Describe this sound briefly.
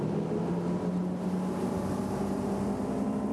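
Ski tow boat's engine opening up at full throttle for a deep-water slalom start, pulling the skier up out of the water.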